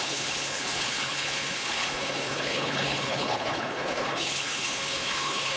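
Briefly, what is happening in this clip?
Sawmill saws and conveyors running steadily.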